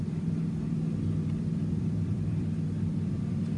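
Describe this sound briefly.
A steady low hum that does not change, with a few faint ticks from the metal lighter being handled.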